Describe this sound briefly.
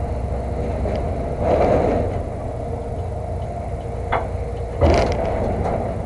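A vehicle engine idling, heard from inside a demolition derby truck's cab as a steady low rumble.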